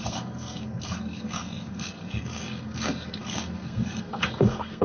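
Saltwater fishing reel being cranked, a rhythmic whir about two turns a second as a hooked mahi-mahi is reeled up to the boat, over the steady low hum of the boat's engine. Two sharp knocks near the end.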